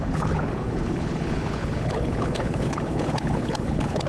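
Hot oil in a deep fryer sizzling, with scattered sharp crackles and pops over a steady low hum.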